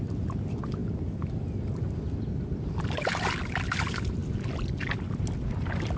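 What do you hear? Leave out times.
Shallow water splashing and sloshing in two short bursts.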